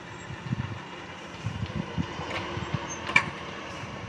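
Loaded dump truck's diesel engine rumbling as the truck manoeuvres slowly, with a few short clicks or knocks, the sharpest about three seconds in.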